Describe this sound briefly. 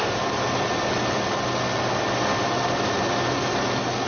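Steady running noise of the machinery of a copper rod continuous casting and rolling line, with a constant low hum and a few held tones.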